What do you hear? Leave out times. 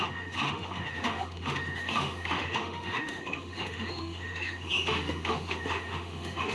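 Komatsu PC220 excavator's diesel engine running under work.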